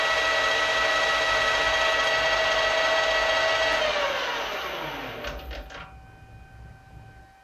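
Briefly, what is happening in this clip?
Small metal lathe running at speed with a steady high whine from its motor and drive.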